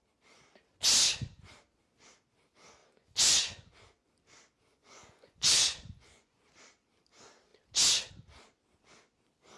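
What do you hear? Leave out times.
A person doing a rhythmic yogic breathing exercise: a few short, quiet sniffed inhales.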